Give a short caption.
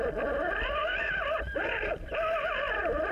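RC rock crawler's electric motor and gear train whining, the pitch rising and falling with the throttle.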